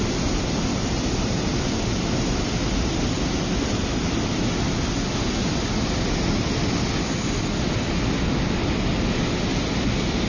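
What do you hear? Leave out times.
Floodwater gushing out through the open spillway gates of a dam, a loud, steady rush of white water.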